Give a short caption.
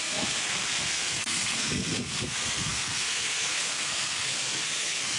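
Rain falling steadily, a continuous hiss with no break.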